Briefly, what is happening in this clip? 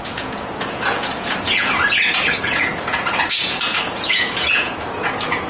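Budgies rustling and fluttering in a dish of wet lettuce leaves as they eat and bathe in it: bursts of crackling leaf rustle and wing flaps that come and go in clusters.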